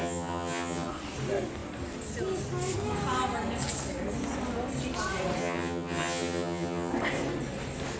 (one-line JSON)
{"title": "Virginia St, Berkeley, CA, USA - Crate and Barrel", "date": "2015-08-15 05:23:00", "latitude": "37.87", "longitude": "-122.30", "altitude": "4", "timezone": "America/Los_Angeles"}